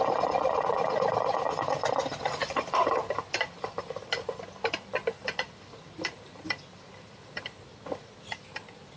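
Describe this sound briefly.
Homemade plastic propeller spun by the wind of an electric standing fan, rattling with fast clicks.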